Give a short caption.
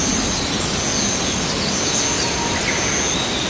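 Forest evening ambience.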